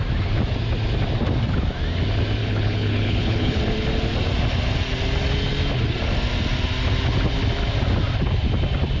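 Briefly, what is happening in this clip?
MV Agusta Turismo Veloce Lusso's three-cylinder engine under way, revving up and down through the gears over wind noise.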